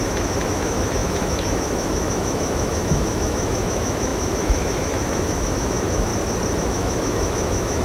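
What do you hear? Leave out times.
Crickets chirping in one steady, unbroken high-pitched trill over a soft, even background hiss.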